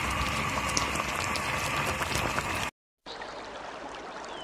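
Misua noodle soup boiling in a wok: a steady bubbling hiss with many small pops, which cuts off abruptly about three seconds in and gives way to a fainter hiss.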